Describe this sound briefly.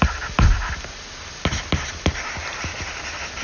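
Stylus writing on a tablet's glass screen: faint, irregular sharp taps and short scrapes as letters are written.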